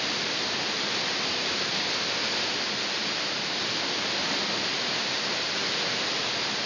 Sospirolo BL, Italia - La Soffia
The thunderous noise of the "La Soffia" waterfall.
BL, VEN, Italia, 24 August 2019